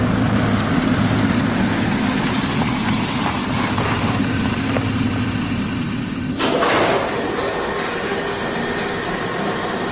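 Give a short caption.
A steady mechanical drone with low, even tones.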